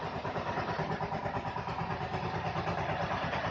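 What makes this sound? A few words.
power tiller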